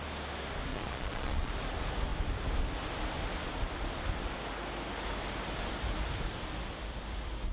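Waterfall on the Skógá river, white water pouring over a rock ledge in a steady, even rush.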